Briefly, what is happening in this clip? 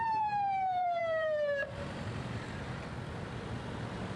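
Engines of a slow convoy of motorcycles and road vehicles running steadily as they pass. Emergency-vehicle sirens give a couple of short blips.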